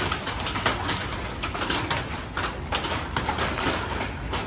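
Light rain pattering and dripping around the yard, a steady hiss flecked with many small drops.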